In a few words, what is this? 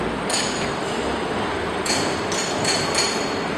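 lathe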